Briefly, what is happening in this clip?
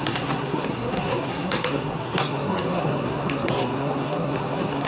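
Scattered light clicks and crackles of a thin plastic water bottle being handled and its screw cap twisted open, over a steady low hum.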